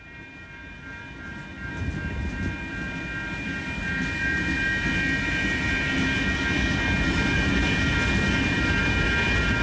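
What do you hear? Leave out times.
Union Pacific freight locomotive's air horn sounding for the grade crossing.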